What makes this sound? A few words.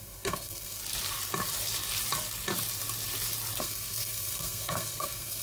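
frying food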